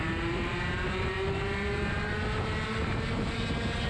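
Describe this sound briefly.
IAME KA100 100cc two-stroke kart engine heard onboard at racing speed.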